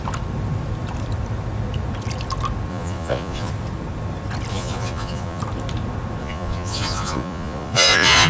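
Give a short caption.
Soup ladled from a saucepan into a small bowl: faint pouring and dripping of liquid.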